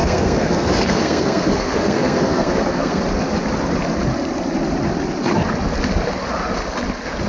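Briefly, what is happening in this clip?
Stream water rushing through a small gap and splashing into a muddy pool, a steady wash of noise.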